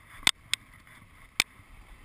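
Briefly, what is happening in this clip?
Skis sliding over freshly groomed corduroy snow, picked up by a GoPro.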